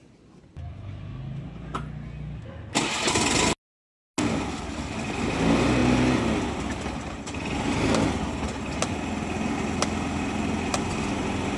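Honda Activa scooter's single-cylinder four-stroke engine starting and then running at idle, with a few sharp clicks in the second half. The sound drops out briefly about four seconds in.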